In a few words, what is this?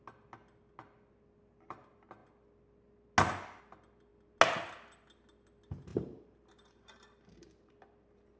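hammer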